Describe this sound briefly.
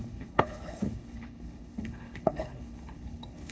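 Spatula scraping and knocking against a frying pan and a ceramic plate as stir-fried garlic chives and shrimp are slid onto the plate: irregular clicks and knocks with soft scraping between them.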